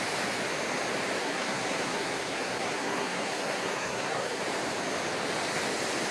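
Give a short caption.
Steady wash of choppy sea water, an even continuous rush with no single wave standing out.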